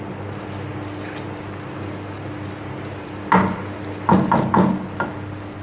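Wooden spatula stirring thick chana dal in a pan, over a steady low hum. A little past halfway come a few sharp knocks of the spatula against the pan: one, then a quick cluster, then a weaker one.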